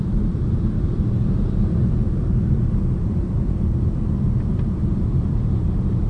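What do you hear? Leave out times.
Steady low rumble of a BMW 750d xDrive heard from inside its cabin while cruising at motorway speed: tyre, road and wind noise over its quad-turbo diesel straight-six, with no change in pitch.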